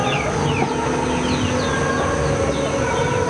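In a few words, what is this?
rooster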